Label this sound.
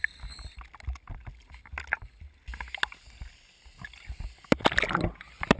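scuba regulator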